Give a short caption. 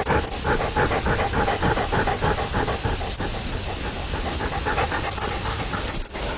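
Siberian husky panting rapidly and steadily close to the microphone, a fast even run of short breaths.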